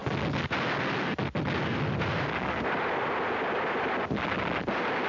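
Battle noise of the Korean War: a dense, steady din of artillery and gunfire.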